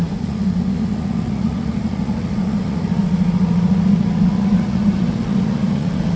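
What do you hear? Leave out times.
Solaris Urbino III 12 city bus heard from inside while driving.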